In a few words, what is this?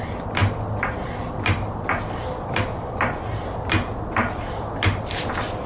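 floor jack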